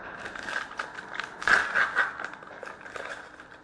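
A hockey card pack wrapper being torn open and crinkled by hand: irregular crackling, loudest a little under two seconds in.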